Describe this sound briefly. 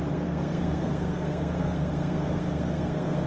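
Steady low machine hum made of several even tones.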